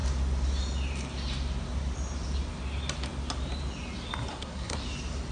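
Clear plastic binder sleeve pages crinkling and clicking as they are lifted and turned, a few sharp ticks scattered through, over a steady low rumble.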